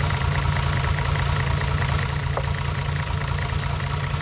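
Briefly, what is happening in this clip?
Mercedes M110 straight-six engine idling with a big misfire, running with an even pulsing beat. With the spark plugs swapped between cylinders, the misfire has moved to cylinder one: a faulty spark plug.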